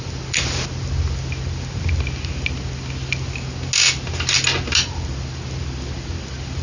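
Lipstick being handled and cut with small metal scissors: one sharp click about half a second in as the lipstick is uncapped, then a quick run of scissor snips and clicks around three and a half to four and a half seconds in. A low steady hum runs underneath.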